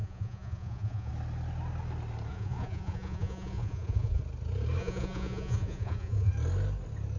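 Toyota Land Cruiser Prado engine revving under load as the 4x4 climbs a slippery dirt slope, the revs rising and falling as the throttle is worked, most sharply about four and a half seconds in and again near the end. A couple of short knocks come near the end.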